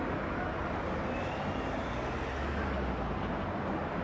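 Steady rumble of motor vehicle engines and traffic noise in the street.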